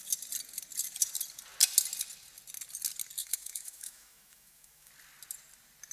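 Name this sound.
clinks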